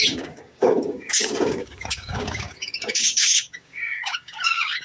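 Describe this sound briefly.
A flock of budgerigars chirping, chattering and warbling together in bunches, with short lulls between.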